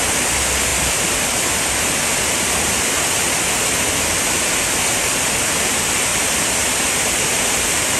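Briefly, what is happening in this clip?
Storm floodwater rushing and churning down a concrete channel in a steady, dense rush of water noise.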